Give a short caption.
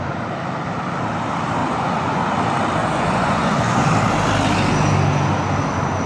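Steady traffic noise of a busy city boulevard, cars passing continuously.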